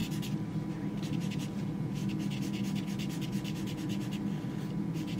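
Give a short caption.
Black Sharpie felt-tip marker colouring in on watercolour paper: fast back-and-forth scratchy strokes that pause briefly a couple of times, over a steady low hum.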